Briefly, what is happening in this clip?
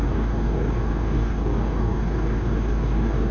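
A steady low drone from a running vehicle, unchanging in level.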